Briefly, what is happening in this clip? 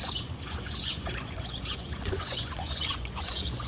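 Puppy splashing in shallow lake water at the shoreline.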